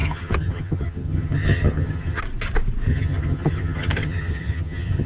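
Wind buffeting the microphone of a small open wooden boat under way through choppy sea, with waves splashing against the hull and several sharp knocks.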